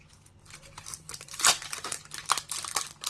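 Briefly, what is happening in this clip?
A KitKat Key Lime Pie candy-bar wrapper being torn open and crinkled by hand.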